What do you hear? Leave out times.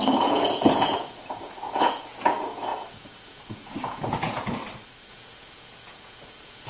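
Kittens scampering and skittering across a hardwood floor, their paws and claws clicking and scuffling, in several irregular bursts.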